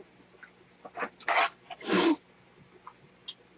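Spoon clicking against a dish as fried rice is served, then, about one and a half seconds in, a short breathy burst from a person's nose and mouth, like a stifled sneeze.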